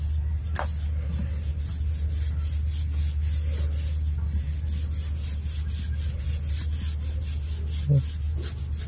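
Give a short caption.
Wooden rolling pin rolling soft rice-flour dough on a marble rolling board, repeated light rubbing strokes back and forth.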